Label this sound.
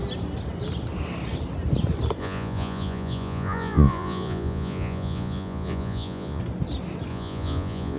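stroller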